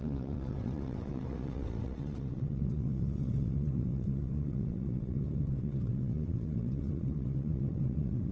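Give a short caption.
Cabin noise of an Airbus A330-200 in flight: a steady rumble of engines and airflow.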